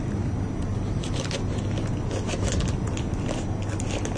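Plastic courier mailer crinkling and crackling as it is cut open with not very sharp scissors and handled, a run of irregular small clicks and rustles.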